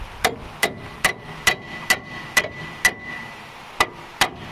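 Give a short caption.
Hammer striking metal on the car's front suspension during a lower control arm replacement.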